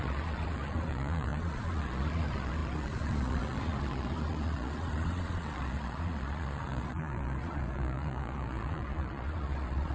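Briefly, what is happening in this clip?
Steady highway traffic noise.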